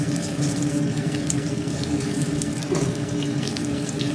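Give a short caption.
Sliced garlic sautéing in a little oil in a large stainless steel pot: faint scattered sizzle crackles over a steady rushing hiss and low hum from the kitchen.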